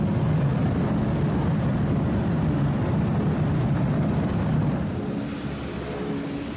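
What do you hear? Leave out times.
Machinery of a plastic film recycling line running: a loud, steady machine noise with a low hum, as shredded film is conveyed and dropped through the line.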